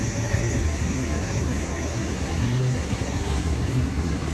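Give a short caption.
Steady low rumble of idling truck engines, with a broad steady hiss over it.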